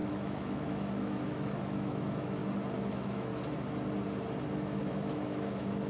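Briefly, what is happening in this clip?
A large engine running steadily at constant speed: a low hum made of several steady pitched tones over a rumbling wash.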